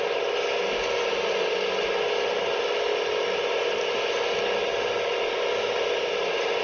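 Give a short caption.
Small electric motor on a 1/14-scale RC excavator running with a steady, unchanging whine. This is the drive for either the hydraulic pump or the suction unit.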